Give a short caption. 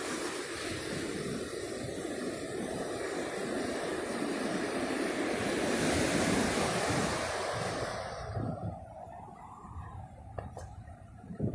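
Pacific surf breaking on a sandy beach.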